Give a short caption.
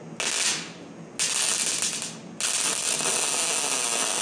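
MIG welder arc crackling as holes in thin sheet steel are filled with weld (plug or spot welds): four welds.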